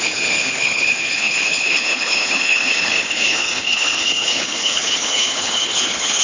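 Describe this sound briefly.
Rolls-Royce Meteor tank engine, an unsupercharged V12, running on open stub exhausts.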